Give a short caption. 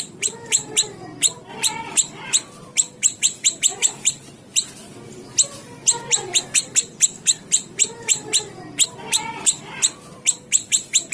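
Siri-siri kecil songbird calling.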